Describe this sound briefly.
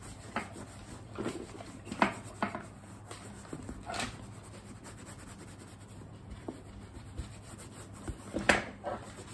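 A cloth rubbing and wiping over the pebble leather of a handbag, a soft continuous scrubbing, with scattered light knocks and clicks as the bag is handled.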